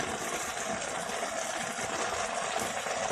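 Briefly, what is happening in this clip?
A pot of noodle soup simmering on a gas stove: a faint, steady bubbling hiss with fine crackle.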